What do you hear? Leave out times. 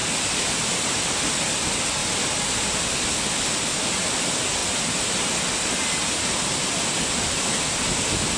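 Steady rushing of falling water from a waterfall, an even unbroken roar of white water.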